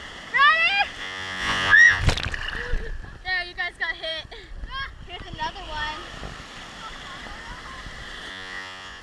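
Ocean wave breaking over a GoPro in the shallow surf: a loud splash about two seconds in, then a steady rush of water washing over the camera. High-pitched voices yell with rising calls over the first half.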